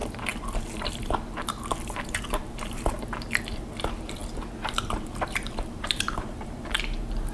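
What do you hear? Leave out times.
Close-miked eating sounds: wet chewing and mouth smacking of hand-fed rice with dal and curry, as a dense stream of short, sharp clicks.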